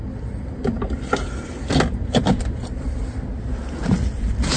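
Several short, sharp plastic clicks and knocks from handling the cabin air filter access cover on a 2018 Subaru Forester, the loudest about two and a half seconds in, over a low steady hum.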